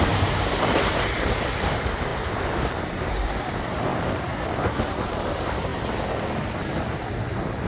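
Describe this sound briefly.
Lorries and cars driving past close by one after another, engines and tyres rising and fading with each pass.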